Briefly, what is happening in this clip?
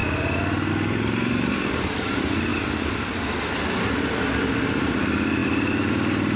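Triumph Scrambler 1200 XC's 1200 cc parallel-twin engine heard from the rider's seat, riding through city traffic. The revs rise and fall again and again as it pulls away and runs through the gears.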